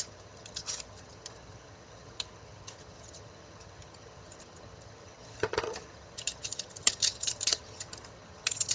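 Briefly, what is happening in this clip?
Garlic cloves being peeled by hand: scattered small crackles of dry papery skin and light taps as cloves are set down on a stone countertop and a china plate.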